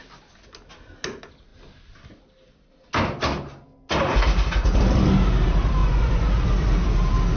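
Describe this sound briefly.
Harley-Davidson Panhead V-twin motorcycle engine being started.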